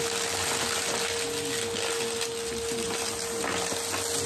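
Bissell upright vacuum cleaner running with a steady hum as it is pushed into a pile of dumped debris on carpet. A rushing hiss over the first second or so, then scattered crunching clicks and cracks as pieces are sucked up, the sharpest crack a little after halfway.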